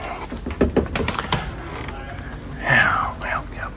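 A quick run of light clicks and taps, about half a dozen over roughly a second, followed by a brief faint voice near the end.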